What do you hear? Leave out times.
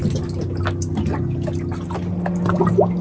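Water trickling and dripping around a canoe being paddled in to a rocky shore, with scattered small knocks and a few sharp clunks.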